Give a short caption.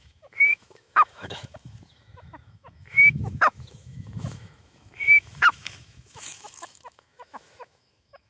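Grey francolin (Irani teetar) giving short, sharp call notes, mostly in pairs.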